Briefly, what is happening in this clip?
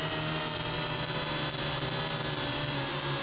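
The WLToys V686G quadcopter's motors running in flight, a steady whine of several tones that waver slightly in pitch as the throttle changes, as picked up by the drone's own onboard camera.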